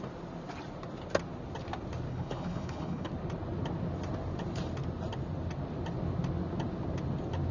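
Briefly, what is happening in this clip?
Car interior road and engine noise as the car pulls away from a stop and picks up speed, the noise rising slowly. Scattered sharp clicks and rattles sound throughout.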